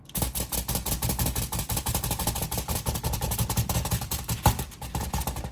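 Fork rapidly stabbing sweet potatoes on a foil-covered baking sheet: a fast, even run of sharp taps and clicks, with one louder knock near the end.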